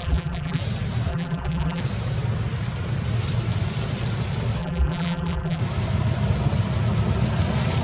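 Steady low rumble with a faint hiss above it and a few faint high ticks.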